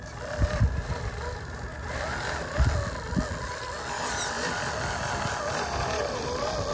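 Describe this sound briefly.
Small electric motor and gearbox of a radio-controlled panel-truck crawler whining, its pitch wavering with throttle.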